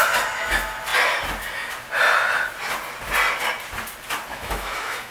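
A woman breathing hard in sharp exhales about every second or two while doing lunges, with soft thuds of her feet landing on carpet between breaths.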